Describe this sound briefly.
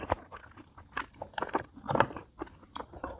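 Mouth eating sounds: crunchy bites and steady chewing of food.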